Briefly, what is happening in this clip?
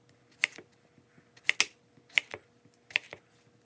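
Chef's knife slicing through a zucchini and knocking on a wooden cutting board.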